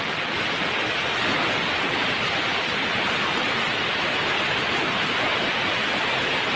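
Compressed air blowing out of a Power Craft 3 HP, 120-litre air compressor's tank through an opened outlet valve: a loud, steady hiss.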